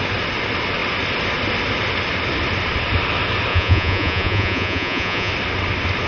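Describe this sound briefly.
Steady rush of water from the ebb-tide current running through a narrow tidal gorge, with a low rumble underneath.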